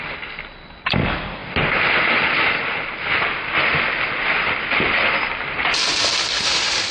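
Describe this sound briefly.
A bow shot at a whitetail buck.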